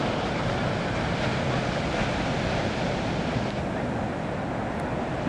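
Ocean surf: small waves breaking and washing up the beach in a steady rushing wash.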